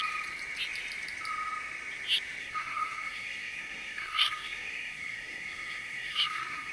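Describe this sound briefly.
Nature ambience: a steady high insect trill.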